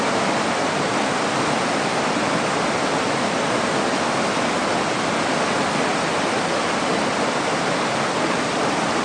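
Steady rush of a fast-flowing stream.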